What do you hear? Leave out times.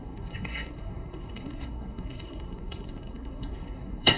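Metal fork clinking against a plate as food is scooped up.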